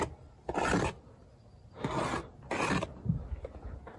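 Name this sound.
trowel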